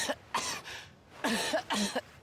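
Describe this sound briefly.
A young male character's voice coughing and gasping in pain.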